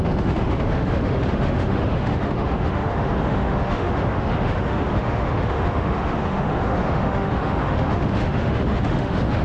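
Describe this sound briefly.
Bass boat running fast across a lake: a loud, steady rush of wind buffeting the microphone, with water and outboard motor noise underneath.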